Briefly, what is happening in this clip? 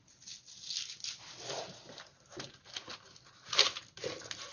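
Wooden and beaded jewelry clicking and clattering as hands rummage through a glass jar of costume jewelry, with irregular clicks and scraping, rustling handling noise.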